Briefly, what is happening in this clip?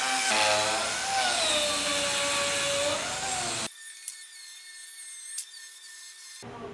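A handheld power tool working wood: a motor whine that dips in pitch as it bites into the wood.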